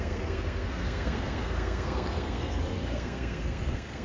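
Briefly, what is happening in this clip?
Tractors' diesel engines and tyres passing close by on the road one after another, swelling and fading as each goes past.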